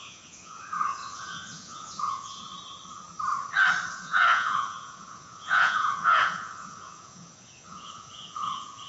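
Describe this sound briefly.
Forest dawn chorus.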